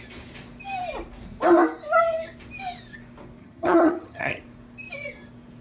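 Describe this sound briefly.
Bloodhound whining in short rising and falling whimpers.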